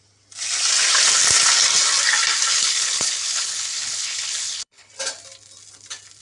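Hot oil tempering (tadka) of mustard seeds and green chillies in a kadhai, sizzling loudly as an addition hits the hot oil. The sizzle starts suddenly about half a second in, eases off, then cuts off short. A much fainter sizzle with a couple of clicks follows.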